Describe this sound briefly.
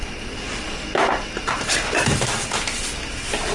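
Light clicks and taps of plastic measuring spoons and spice containers being handled over a bowl of flour as seasoning is measured in.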